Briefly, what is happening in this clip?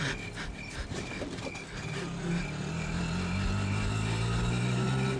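Auto-rickshaw engine running, heard from inside the cab.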